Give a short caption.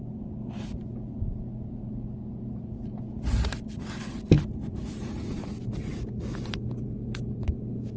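A steady low hum.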